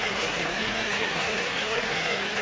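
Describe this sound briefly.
Steady mechanical hum with a constant hiss, unchanging throughout.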